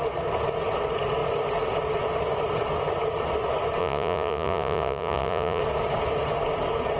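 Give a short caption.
Steady rush of wind and road noise on a bicycle-mounted camera at riding speed, with a fluttering low rumble from air buffeting the camera.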